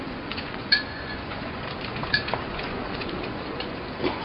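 Scattered light ticks and clicks of small hard impacts over a faint steady hiss. The loudest comes about a second in, and two of the clicks ring briefly. A small cluster of knocks comes near the end.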